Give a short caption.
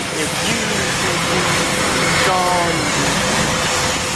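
Aircraft engines running, with a steady whine held at one pitch throughout.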